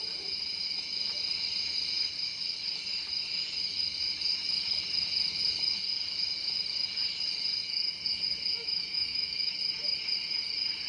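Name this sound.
cricket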